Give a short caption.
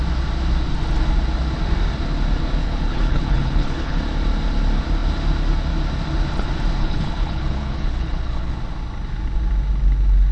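Husqvarna SM510R supermoto's single-cylinder four-stroke engine running steadily under way, with heavy wind rumble on the microphone.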